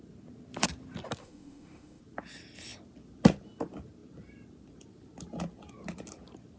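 Hard plastic toy animal figurines being handled, clicking and knocking against each other in scattered light taps, with one sharper knock near the middle.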